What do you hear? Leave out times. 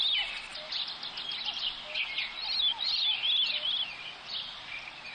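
Several songbirds singing and calling, with many quick chirps and trills overlapping.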